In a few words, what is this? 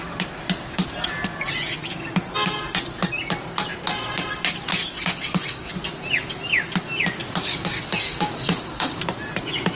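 pottery paddle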